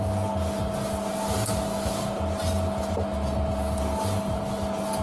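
A pencil held in a marking gauge rubbing along the edge of a wooden strip as a line is marked, with a couple of light knocks, over a steady electrical hum.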